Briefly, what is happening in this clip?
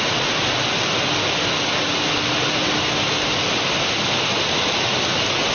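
Heavy rain pouring down in a steady hiss.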